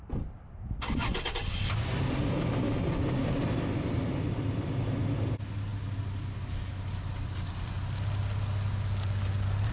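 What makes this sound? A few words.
car engine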